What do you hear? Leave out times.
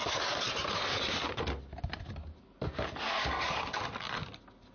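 Hands opening a cardboard Funko Pop box and pulling out its plastic insert.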